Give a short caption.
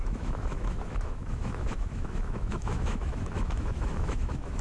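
Wind buffeting the microphone: a loud, continuous rumble with rapid gusty flutter.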